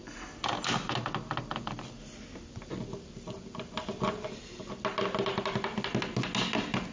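Toys being handled on a plastic toy dollhouse: a run of light plastic clicks and taps, with one sharper knock about half a second in and a quicker patter of small clicks over the last few seconds.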